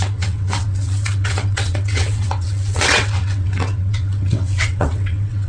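A tarot deck being shuffled by hand: a run of soft flicks and taps of cards, with one louder swish of cards about two and a half seconds in. A steady low hum runs underneath.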